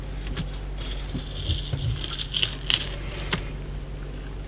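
A knife scraping and cutting a small fish on a plastic cutting board, with soft irregular scrapes and light ticks and taps. A faint steady low hum runs underneath.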